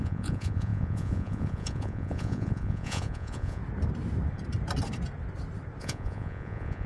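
A few short, light clicks as a metal valley clip is worked into place against the roof tiles and valley flashing, over a steady low rumble.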